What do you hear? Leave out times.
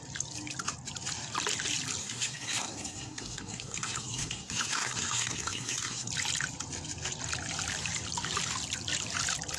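Dry sand-and-cement disc crumbled by hand into a tub of water: gritty crunching and crackling with many sharp clicks as chunks and crumbs break off, splash and trickle into the water.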